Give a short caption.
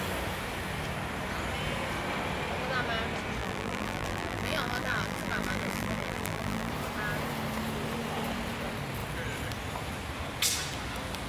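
City street traffic noise: a steady rumble of passing and idling motor vehicles. Faint voices come through now and then.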